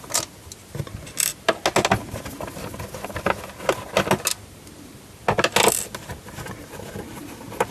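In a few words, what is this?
screws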